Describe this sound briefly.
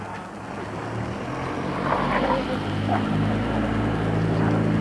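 An engine running at a steady pitch, growing steadily louder through the clip.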